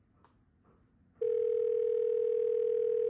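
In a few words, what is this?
telephone tone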